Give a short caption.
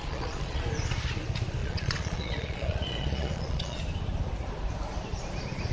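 Outdoor ambience.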